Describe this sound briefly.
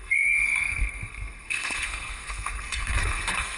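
Ice hockey played on a rink, heard from a player-worn camera: skate blades scraping the ice and sticks clacking against the puck and ice, over a low rumble of wind and handling noise on the microphone.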